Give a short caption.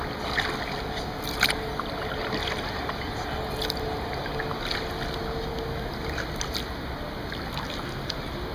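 A kayak moving through calm water: a steady rush of water along the hull, with scattered small drips and ticks from the paddle and boat.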